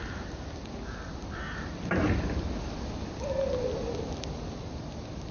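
Foot pedal of a large wheeled plastic waste container pressed, its metal pedal-and-rod linkage giving a single sharp clunk about halfway through as the lid lifts open.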